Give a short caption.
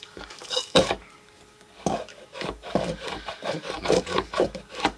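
GAK slime squeezed by the plunger of a Nickelodeon GAK Frrrrt Bucket, forcing trapped air out as fart noises.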